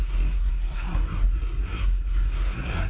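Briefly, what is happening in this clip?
Race car engine heard from inside the car at speed, revving up and easing off again and again over a steady low rumble.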